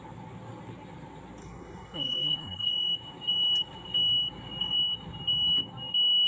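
LRT train's door warning buzzer beeping repeatedly at a station stop, a single high tone about three beeps every two seconds, starting about two seconds in over the low rumble of the train.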